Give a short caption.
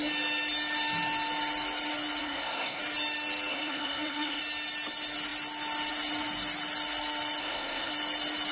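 Door-lock side-drilling CNC machine at work: its spindle motor runs at high speed with a steady whine over a dense hiss while it drills the lock holes into the edge of a wooden door.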